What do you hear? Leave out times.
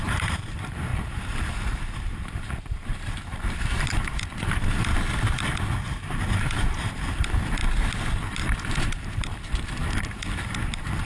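Skis sliding and hissing through snow on a downhill run, with wind rumbling on the microphone. Scattered short scrapes and knocks come throughout as the skis and pole hit the snow.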